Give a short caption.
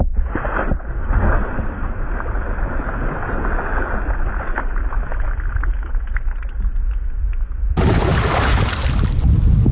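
Wind buffeting the microphone over a low rumble, while a released catfish splashes into the water beside a kayak.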